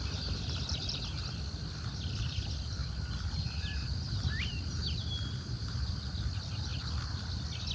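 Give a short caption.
Birds chirping and calling in the open air.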